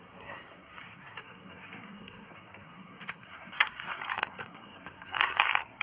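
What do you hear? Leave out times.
Slate pencils clattering as they are tipped out of small cardboard boxes onto a plastic plate and onto each other, in several bursts of dry clicking rattles.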